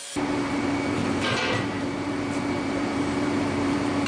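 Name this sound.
angle grinder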